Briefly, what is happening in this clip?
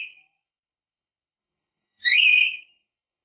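Black-capped lory calling.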